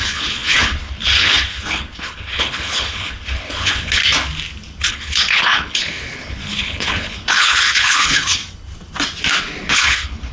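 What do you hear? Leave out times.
Clattering, rustling and metal clicking from a sanding belt being changed by hand on a belt grinder that is switched off.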